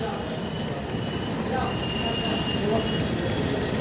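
Steady din of busy city-street traffic, with a thin high tone for about a second in the middle.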